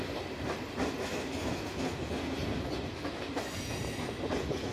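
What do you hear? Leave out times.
Electric-locomotive-hauled regional passenger train rolling slowly through the station, its wheels clicking over rail joints and points.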